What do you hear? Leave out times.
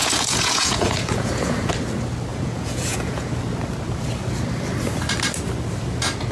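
Plastic card sleeve and holder being handled as a trading card is slipped in.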